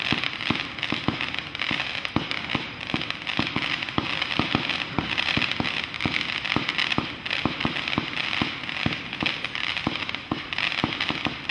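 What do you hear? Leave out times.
Brothers 'Ninjas of the Night' 100-shot, 500 g fireworks cake firing. Shots and their breaks come in a rapid, near-continuous string of pops with no pauses.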